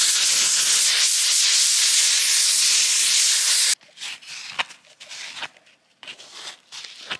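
Gas torch flame hissing steadily as it heats a cast iron housing. It cuts off suddenly a little under four seconds in, followed by a few faint clicks and knocks.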